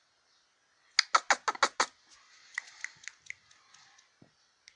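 A quick run of about six sharp taps or clicks, then scattered fainter clicks.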